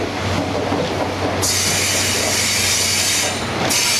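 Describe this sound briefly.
First Great Western HST passing at low speed.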